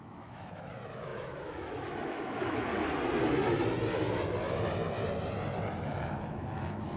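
A loud rushing sound like an aircraft passing overhead. It swells to its loudest about three and a half seconds in, then slowly fades.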